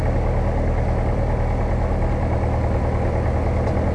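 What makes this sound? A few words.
aircraft engine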